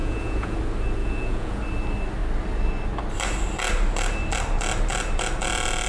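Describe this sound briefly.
Welding arc on a cracked motorcycle crankcase.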